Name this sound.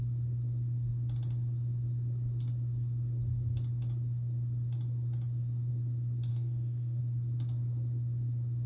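computer mouse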